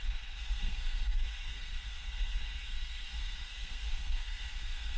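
Steady rush of a waterfall with wind rumbling on the microphone. Near the end, a voice calls out once, rising then falling in pitch.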